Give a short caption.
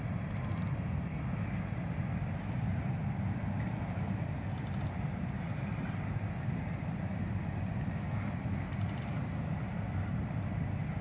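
Covered hopper cars of a freight train rolling steadily past, a continuous low rumble of steel wheels on the rails.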